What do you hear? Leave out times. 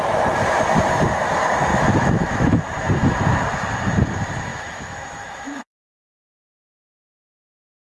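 GWR Castle Class 4-6-0 steam locomotive 5043 and its coaches running through at speed.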